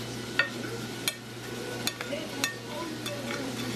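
Hot oil sizzling steadily in a deep fryer, with a sharp crackle about every second.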